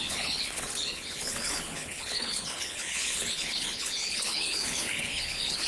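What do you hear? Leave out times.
Frilled canaries (Parisian and Padovan frills) chirping in a cage, with short wing flutters and scattered small clicks among the calls.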